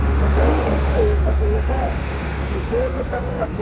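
Road traffic passing close by: a low vehicle rumble, loudest in the first two seconds and then fading, with voices talking over it.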